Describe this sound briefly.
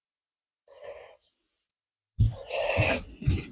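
Close-miked eating sounds.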